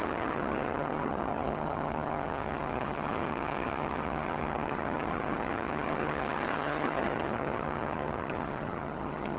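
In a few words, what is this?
road traffic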